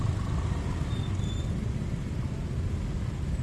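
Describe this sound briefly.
Motor scooter engines idling and creeping in stop-and-go traffic: a steady low rumble that swells a few times, with a few faint short high-pitched calls over it.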